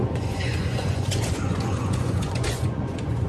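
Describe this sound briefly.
Cardboard gift box and tissue paper being handled.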